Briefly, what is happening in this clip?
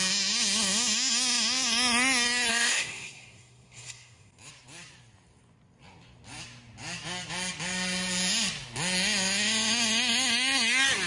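RC car's Taylor 35cc case-reed two-stroke engine revving up and down as the car is driven. There are four loud runs at high revs, with quieter stretches between where the engine drops back and fades.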